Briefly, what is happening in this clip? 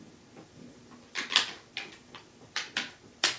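Clear plastic carrier sheet of heat transfer vinyl being peeled back and pressed down by fingertips on a wood panel.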